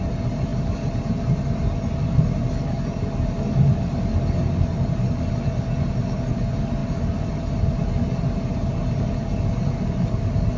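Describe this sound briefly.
Heavy piling-site machinery running with a steady low rumble and hum, from the crane lifting and lowering a steel pile casing.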